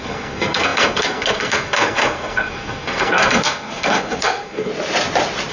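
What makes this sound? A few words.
knocks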